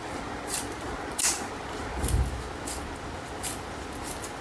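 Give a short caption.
A hand blade shaving a split bamboo strip, paring away the white inner layer to leave only the green skin for a bamboo strip: faint, irregular scraping and clicking.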